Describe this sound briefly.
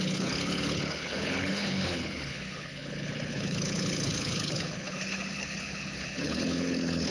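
Suzuki Samurai's small four-cylinder engine crawling over rocks, revving up and down in short pulls with low idling between.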